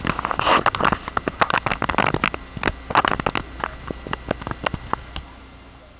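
Irregular crackling and clicking handling noise on a webcam's built-in microphone as the camera is held and moved about, thick at first and thinning out, then fading away near the end.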